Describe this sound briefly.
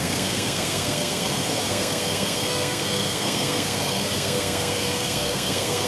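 Handheld orbital polisher running as it polishes a car's painted roof.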